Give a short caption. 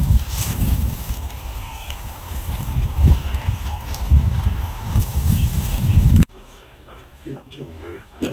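Gusty wind buffeting the microphone over the distant massed calling of a huge snow goose flock.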